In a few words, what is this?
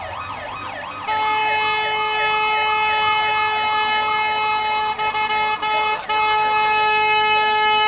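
siren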